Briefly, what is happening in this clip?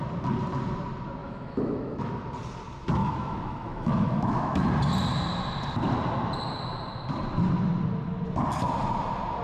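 Racquetball smacking off racquets, walls and floor during a doubles rally, each hit sharp and echoing in the enclosed court. Brief high sneaker squeaks on the hardwood floor come in between the hits.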